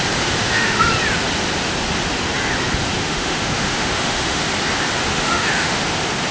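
Steady rushing noise of sea surf and wind, with a few faint, short chirps scattered through it.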